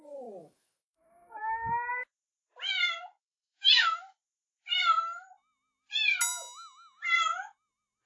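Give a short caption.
Cats meowing: one long meow that falls in pitch.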